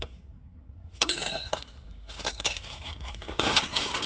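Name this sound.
scrap metal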